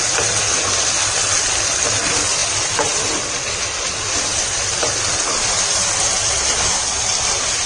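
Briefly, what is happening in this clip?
Chopped tomatoes, green chillies, mint and coriander leaves sizzling steadily in oil and ghee in a non-stick pan while being stirred with a wooden spatula, which knocks lightly against the pan a few times. The tomatoes are being fried down until they turn to a thick paste.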